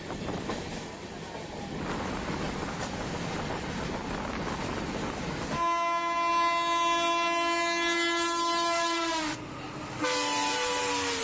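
Indian Railways train running, with steady wheel and rail noise, then a train horn sounding twice. The first is a long, steady blast from about six seconds in; the second, near the end, falls in pitch.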